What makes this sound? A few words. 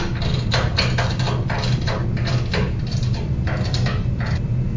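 ratchet wrench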